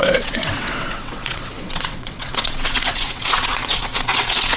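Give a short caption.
Foil trading-card pack wrappers crinkling and tearing as they are ripped open by hand, a dense run of irregular crackles.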